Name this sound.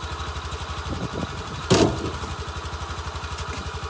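engine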